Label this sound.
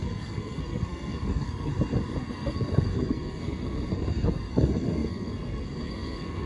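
jet engine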